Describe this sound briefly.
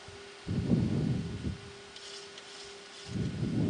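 Boeing 737-800 flight-deck background noise.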